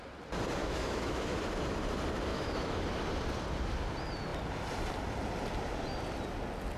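Wind buffeting the microphone over the wash of surf on a seafront: a steady, low-heavy rumble and hiss that starts suddenly about half a second in. A faint high chirp recurs every second and a half or so.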